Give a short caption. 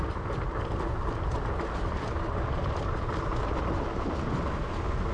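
Continuous rumble and rattle of a Dirwin Pioneer fat-tire electric bike, on 26×4.0 tires, riding over a rough dirt trail, with frequent small knocks and clatters from the bike.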